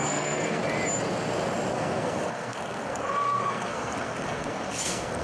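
Steady noise of freeway traffic with heavy trucks passing. A brief whining tone sounds a little past the middle, and a short high hiss near the end.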